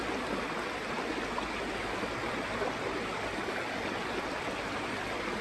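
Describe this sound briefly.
Mountain valley stream, water rushing in a steady, unbroken wash.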